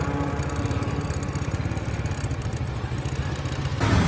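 A small engine running steadily, a low hum with a fast, even pulse.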